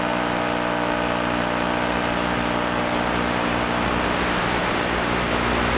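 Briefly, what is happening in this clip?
The RC plane's electric motor and propeller are droning steadily at constant throttle, a dense hum made of many fixed pitched tones.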